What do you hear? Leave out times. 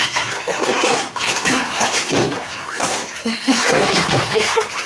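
Bathwater sloshing and splashing in a filled tub as an English bulldog puppy wades through it, in irregular splashes throughout.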